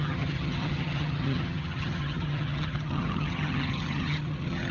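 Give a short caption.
Several motocross bikes racing on a dirt track, their engines revving up and down through the gears as they pass, with a steady low rumble underneath.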